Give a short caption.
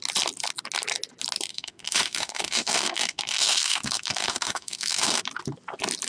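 Plastic wrapping on a trading card box and pack being torn open and crinkled by hand, in irregular crackling bursts.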